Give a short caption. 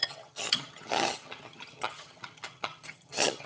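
Ramen noodles being slurped in a series of irregular, noisy sucks, with chewing between them, over a steady low hum.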